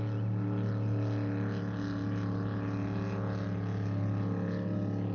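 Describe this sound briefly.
Racing powerboat's five-litre Chevrolet V8 running at high speed on a fast pass, a steady, loud engine note that holds without a break.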